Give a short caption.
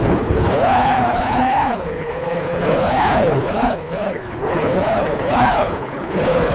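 FPV quadcopter's electric motors and propellers, heard through its onboard camera.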